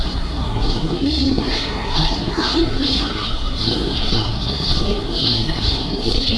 Äußere Brucker Str., Erlangen, Germany - Outside my window
Outside the window of my room. Zoom H1. Birds, church bell, etc.
Bayern, Deutschland, 18 June 2021